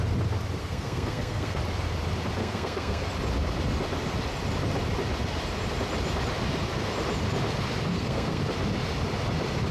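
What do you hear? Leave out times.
Diesel train running along the line, a steady rolling rumble over a low engine drone.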